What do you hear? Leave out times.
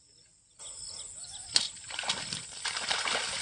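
A hooked rohu thrashing and splashing in the water while it is played on a fishing rod.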